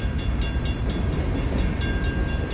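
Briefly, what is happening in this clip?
Intermodal freight train rolling past, its flatcars loaded with highway trailers: a steady low rumble of steel wheels on the rails.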